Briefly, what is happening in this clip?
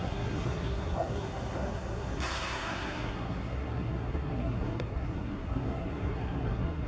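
NYC subway train rolling slowly through the terminal yard: a steady rumble with faint squeal of wheels on the curved track.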